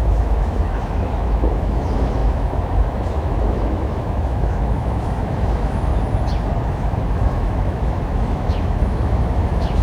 Segitzdamm, Berlin, Germany - The elevated U-Bahn moans, traffic flaps on cobble stones
The sound of the U-Bahn across Wassertorplataz and the very close sound of cars along the cobbled street. It's an open noisy acoustic. But walk off the street behind the buildings here and a quite different sound world exists.